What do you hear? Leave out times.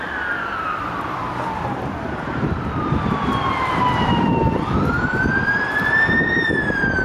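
Emergency vehicle siren wailing, its pitch sweeping slowly up and down several times over a rushing background noise.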